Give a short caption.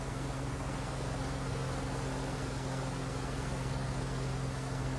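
Motorboat engine running steadily at speed, a constant low drone over the rush of the churning wake.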